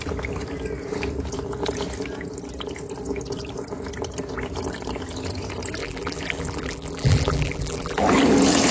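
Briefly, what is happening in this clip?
Backwash water from a Bestway sand filter gushing out of a hose and splashing into a plastic basin.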